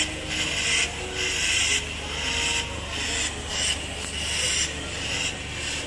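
Liquid nitrogen spurting from a cryogenic dewar's valve into a bowl of snack, hissing in uneven sputtering spurts one or two a second, over a steady low hum.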